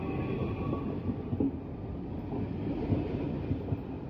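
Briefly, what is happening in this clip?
Stadler KISS electric double-deck multiple unit pulling out and running past: a dense rumble of wheels on rail with a few sharp clicks, under high whining tones from its drive and wheels.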